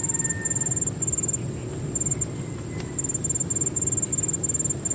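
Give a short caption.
Steady, high-pitched trilling of an insect chorus, crickets or similar, running without a break over a low steady rumble, with a few faint short chirps now and then.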